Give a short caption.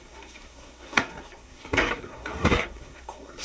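Metal knocks and clanks from a signal generator's metal front panel and chassis being handled and set down on a workbench.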